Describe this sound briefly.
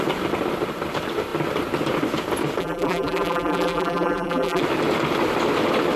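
Heavy rain falling steadily on a window pane and a garden.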